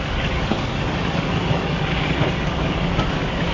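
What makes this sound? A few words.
diesel locomotive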